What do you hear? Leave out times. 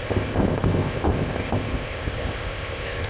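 Motorcycle engine running at low speed as a steady low drone.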